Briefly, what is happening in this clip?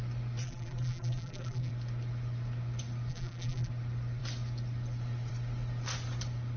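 A steady low hum runs throughout, with a few faint, brief clicks and crinkles from hands squeezing a lemon and handling the parchment paper and foil lining the pan.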